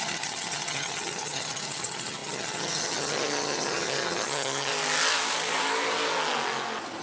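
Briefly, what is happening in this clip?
Drag racing car engines revving hard and accelerating, the engine note climbing in pitch in several long pulls and dropping back between them.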